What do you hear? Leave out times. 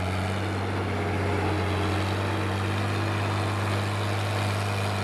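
Fiat 850 four-wheel-drive tractor's diesel engine running steadily as it hauls a trailer through floodwater.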